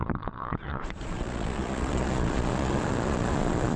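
Ocean surf breaking around a swimmer. For about the first second it is muffled and dull while the microphone is under the water, with a few splashes. Then it breaks back to the full rush of the waves, with wind on the microphone.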